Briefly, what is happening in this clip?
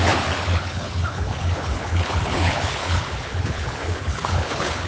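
Small sea waves washing and breaking onto a sandy beach, in rising and falling swells, with wind buffeting the microphone.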